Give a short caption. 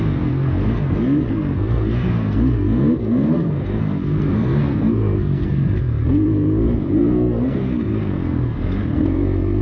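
Four-stroke Husqvarna dirt bike engine heard from the rider's position, its pitch rising and falling again and again as the throttle is worked and gears change on rough trail, with some clatter from the bike.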